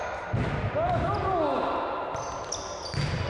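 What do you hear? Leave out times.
Futsal ball being kicked and bouncing on the floor of a large, echoing sports hall, a string of sharp knocks through the play, with players calling out between them.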